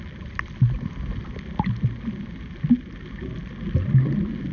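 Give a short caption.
Muffled underwater sound picked up by a camera held below the surface: low, uneven rushing and sloshing of water against the housing, with frequent irregular knocks and clicks.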